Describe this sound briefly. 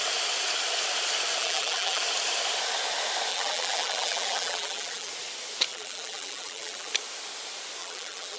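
Steady rush of a stream running over rocks.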